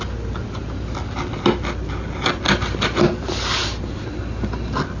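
Knife working at the packing tape on a cardboard box: scattered faint clicks and scrapes of the blade and fingers on the cardboard, with a short rasp of tape being slit about three and a half seconds in.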